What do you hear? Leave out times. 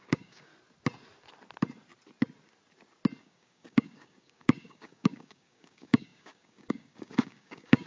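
Basketball dribbled on an asphalt court.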